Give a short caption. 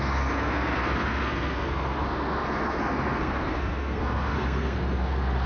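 Road traffic passing close by on a highway: cars swish past one after another over a steady low rumble.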